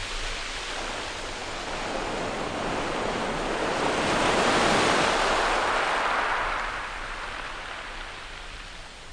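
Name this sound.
waves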